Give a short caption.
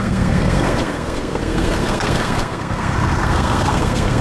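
Suzuki Max 100's two-stroke single-cylinder engine running as the bike is ridden, under wind rumble on the microphone.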